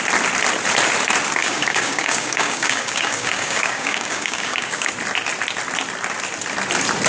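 Audience applauding, a dense patter of many hands with a few close, sharp claps standing out.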